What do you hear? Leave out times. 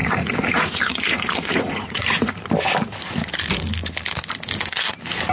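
Close-up wet chewing and crunching of soy-sauce-marinated raw crab (ganjang-gejang) and rice, with sucking of crab meat out of the shell.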